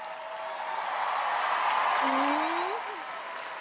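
Studio audience applauding and cheering, swelling to a peak midway and then fading, with one voice whooping upward in pitch about two seconds in.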